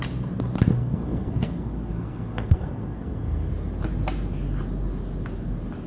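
Close handling noise as fingers press a crumbly oat and nut bar into a plastic tub of cream: scattered light clicks and taps, with two sharper clicks about a half and two and a half seconds in, over a low steady hum.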